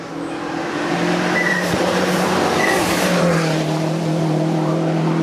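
Lancia Delta Integrale rally car's turbocharged four-cylinder engine running hard as it drives past through a bend, loudest about three seconds in. Two short tyre chirps come about two seconds in.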